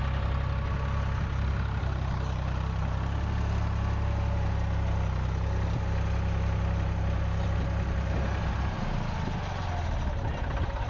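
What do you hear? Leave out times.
Farm tractor engine running steadily at a low, even note.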